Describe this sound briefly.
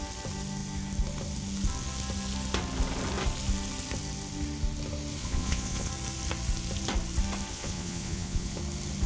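Chopped onion, celery and carrot sizzling as they are tipped into a hot, oiled enamelled cast-iron Dutch oven, the sizzle growing louder as more vegetables go in, with a few light knocks along the way.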